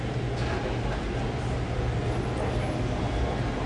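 New York City Subway shuttle train approaching the platform: a steady rumble with a constant low hum.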